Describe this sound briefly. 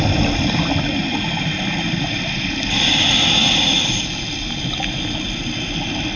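Scuba diver breathing through a regulator underwater.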